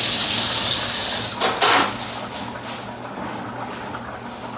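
Kitchen tap running into a sink with a steady hiss, then a single sharp knock about one and a half seconds in, after which it goes quieter.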